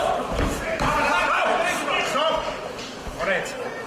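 Men's voices shouting in a large hall, with a few sharp thuds in the first second from the fighters on the cage mat.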